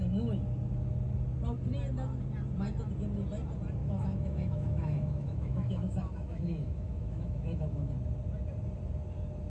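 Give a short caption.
Coach bus driving at road speed, heard from inside the cabin: a steady low engine and road rumble.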